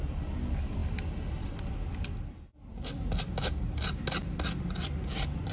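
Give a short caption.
A small stiff-bristled brush scrubbing rapidly against the edge of a phone's mid-frame to clean it: a steady run of quick scratchy strokes that cuts off abruptly a few times.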